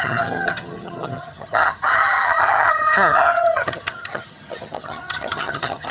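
A rooster crows once, a loud crow of about two seconds starting about two seconds in, with hens clucking around it.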